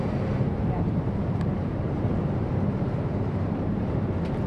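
Passenger ferry under way: its engine runs with a steady low hum beneath wind buffeting the microphone and the rush of water past the hull.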